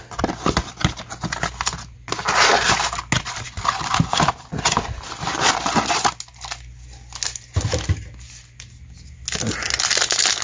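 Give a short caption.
Hands opening a 2018 Topps Gallery blaster box and tearing open its foil card packs: sharp crackling and tearing of the wrappers with clicks of cardboard.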